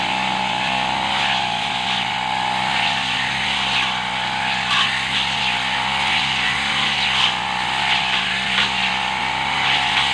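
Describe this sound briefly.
Backpack brush cutter's engine running at a steady speed while its blade cuts through grass and weeds, with faint scattered ticks from the cutting.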